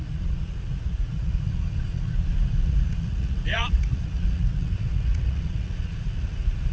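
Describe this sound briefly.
Wind buffeting the microphone of an action camera on a mountain biker speeding down an asphalt road, a steady low rumble mixed with tyre noise.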